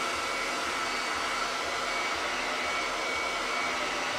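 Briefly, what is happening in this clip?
Handheld hair dryer switching on and running steadily, a rush of air with a faint high whine, blowing over wet chalk paste on a wooden sign to dry it.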